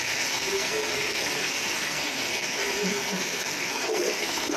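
Steady sizzle of herbs and spices frying in hot butter and oil in a metal pot as a paste is stirred in. A spoon knocks against the pot a few times near the end.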